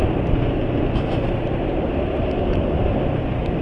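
Yamaha NMAX scooter's single-cylinder engine running at a steady cruise, mixed with road and wind noise while riding. The engine sounds somewhat rough, which the rider puts down to engine oil worn out by hard riding.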